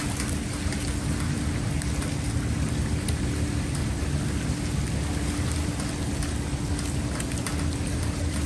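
Steady rain falling, with scattered pattering drops, over a steady low hum.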